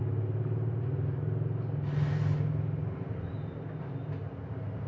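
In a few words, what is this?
engine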